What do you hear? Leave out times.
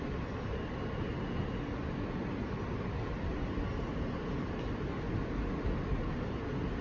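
Running noise inside an R160 subway car on the move.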